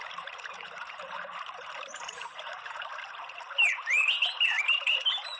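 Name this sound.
thrush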